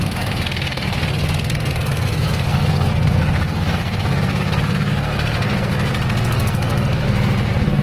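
Engine of a wooden river boat running steadily under way, a low, fast-pulsing engine note, with a hiss of water rushing past the hull.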